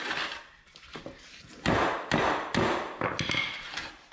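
Scraping, then four or five sharp metal knocks over about two seconds, the last with a short ring, as bent salt spreader parts are handled and knocked during the repair.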